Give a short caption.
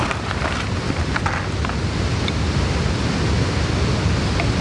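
A steady, loud rushing noise throughout.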